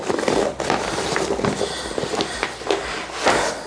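Crinkly Dyneema laminate of a backpack being handled and spread open by hand, rustling and crackling with many small irregular clicks and a louder rustle near the end.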